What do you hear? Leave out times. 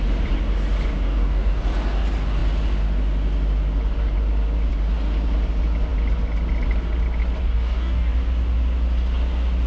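Steady low rumble of a vehicle's engine and road and wind noise while driving along a road.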